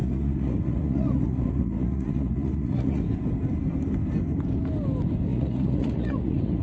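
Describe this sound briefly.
Airbus A320-family airliner's jet engines at takeoff thrust, heard inside the cabin as a loud, steady rumble.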